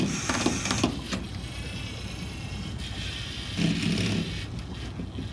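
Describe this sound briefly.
LEGO Mindstorms robot's electric motors and gears whirring as it drives and works its attachments, with a few louder clacks and bursts along the way.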